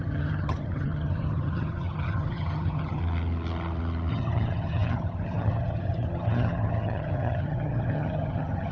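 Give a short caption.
Propeller airplane flying overhead.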